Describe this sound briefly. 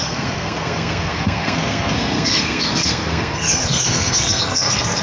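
Caged azulejo songbird singing.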